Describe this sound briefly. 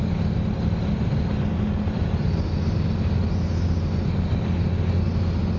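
Scheibe Motor Falke motor glider's piston engine and propeller running with a steady, loud drone, heard from inside the cockpit.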